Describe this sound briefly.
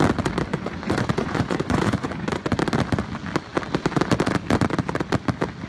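Fireworks display: a rapid barrage of aerial shell bursts, dense overlapping bangs and crackling.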